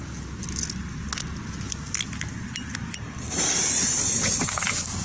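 Lit fuse of a Cobra 6 firecracker spitting sparks: scattered sharp crackling clicks at first, then a sudden loud hiss starting about two-thirds of the way in and continuing as the fuse burns.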